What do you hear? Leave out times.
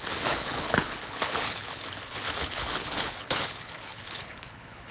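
Clear plastic packaging crinkling and rustling as it is handled and pulled open.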